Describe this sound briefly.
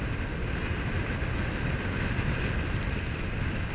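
Steady outdoor background: a low rumble under a faint, even hiss.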